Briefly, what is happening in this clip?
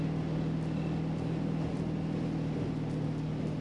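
Ski boat's inboard 350 cubic-inch Chevy V8 accelerating under throttle over the rush of water.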